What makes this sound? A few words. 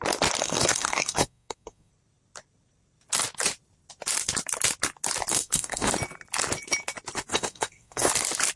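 plastic bag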